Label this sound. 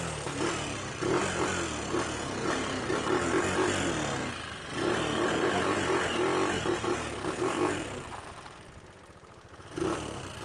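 motorcycle engine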